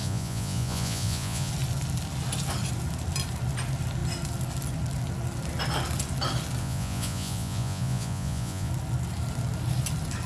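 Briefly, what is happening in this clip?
Wagyu beef blocks sizzling steadily on a hot steel teppanyaki griddle, with scattered light clicks of the knife and carving fork against the plate as the meat is sliced. A steady low hum runs beneath.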